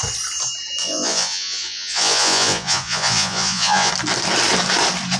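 Rustling, crinkling and scraping of food packaging handled close to the microphone, loud and busy from about two seconds in, over a steady low hum.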